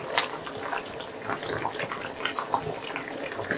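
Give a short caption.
Water boiling in a kadhai with eggplant and potato pieces.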